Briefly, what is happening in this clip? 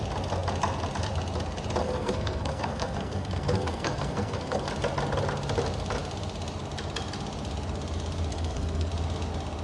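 Small electric pump on a fuel-filter test rig running with a steady low hum as it pushes diesel through the filters and hoses into plastic bottles. Irregular clicks and rattles sound over it, mostly in the first two thirds.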